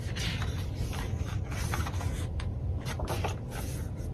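Pages of a thick paper-bound photobook being turned and smoothed by hand: faint paper rustling and brushing with a few light paper clicks.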